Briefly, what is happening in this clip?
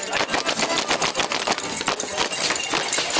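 Many small handbells shaken together by a troupe of Negritos dancers, a dense, fast, rhythmic jingling.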